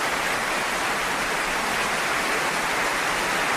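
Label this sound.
applause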